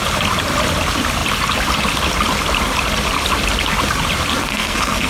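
Shallow mountain stream running over rocks, faint and steady.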